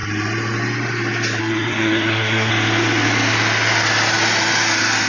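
Caterpillar 140G motor grader's diesel engine running steadily as the grader pushes gravel sub-base with its blade, growing louder as it comes close and peaking about three and a half seconds in.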